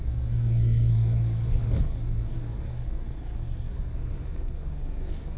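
Low rumble of a moving road vehicle heard from inside the cabin, with engine and road noise; a low steady drone swells in the first few seconds and then fades back, and there is a single click about two seconds in.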